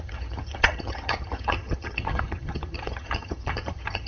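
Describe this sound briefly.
A person biting and chewing a fried fish cake bar close to the microphone, with a run of irregular bites and wet mouth clicks.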